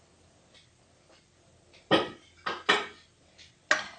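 A spoon knocking against the side of an aluminium pressure-cooker pot while the pressure-cooked mutton curry is stirred to check the meat: a handful of sharp knocks starting about two seconds in.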